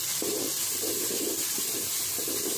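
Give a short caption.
Drumstick and brinjal pieces frying in oil in a metal pot, sizzling, while a wooden spatula stirs and scrapes them with repeated strokes and a few taps against the pot.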